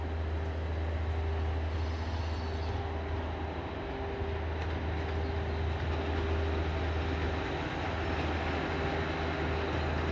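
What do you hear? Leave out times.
Diesel-hydraulic locomotive of CFR class LDH 82 running under load as it pulls a passenger train away from the station: a steady low engine rumble with a steady humming tone, growing louder as the locomotive draws closer.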